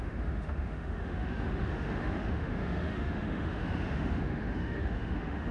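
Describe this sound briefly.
Steady rumble and hum inside an aerial tramway cabin riding up its track cables, with no sudden events.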